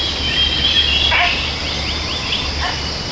TaoMi 綠屋民宿, Nantou County - Early morning
Crowing sounds, Bird calls, Frogs chirping, Early morning
Zoom H2n MS+XY
Nantou County, Taiwan